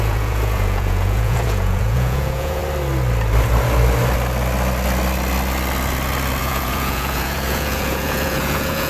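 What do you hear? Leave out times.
Diesel engine of a heavy construction machine running without a break, its pitch falling and rising several times as it is throttled.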